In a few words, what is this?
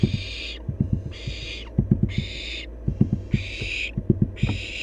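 barn owl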